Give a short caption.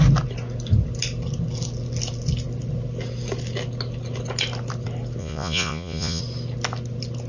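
Close-up chewing and biting of fast-food fries.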